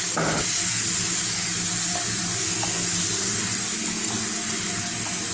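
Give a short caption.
Ground paste sizzling steadily in hot mustard oil in a frying pan as it is stirred with a spatula.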